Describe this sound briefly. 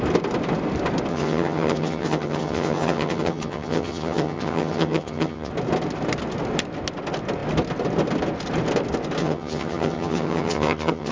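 Heavy rain mixed with small hail pelting grass and wet pavement: a dense, steady patter dotted with sharp ticks of hailstones striking.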